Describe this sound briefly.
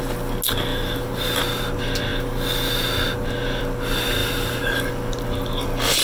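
Close-up chewing and biting of stuffed cabbage in sauce.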